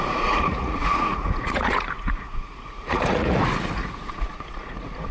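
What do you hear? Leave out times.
Sea water sloshing and splashing around a wading angler's legs in shallow surf.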